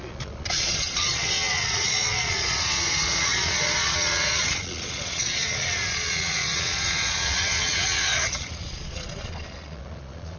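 High-speed rotary tool cutting plastic, its motor pitch sagging and recovering under load. The cutting runs in two long passes with a short break about four and a half seconds in, over a steady low hum.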